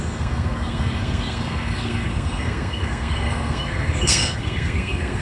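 Outdoor background noise with faint, short high bird chirps, mostly in the second half, and one brief rustle or click about three-quarters of the way through.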